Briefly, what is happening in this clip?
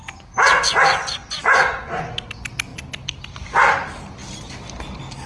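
Rottweiler puppies barking.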